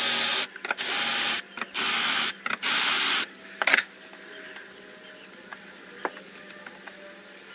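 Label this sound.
spray nozzle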